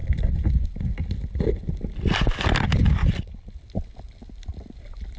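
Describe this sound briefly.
Underwater sound picked up by a diving camera during a spearfishing dive.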